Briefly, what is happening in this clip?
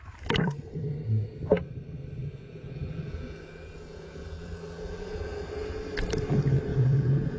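Muffled underwater ambience picked up through a camera's waterproof housing: a steady hum over low water noise, with occasional sharp clicks and short bursts of low rumble.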